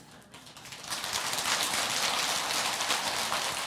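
An audience applauding, the clapping swelling in about a second in and then holding steady.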